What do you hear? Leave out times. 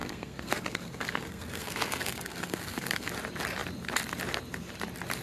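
Irregular light clicks and a crinkly rustling.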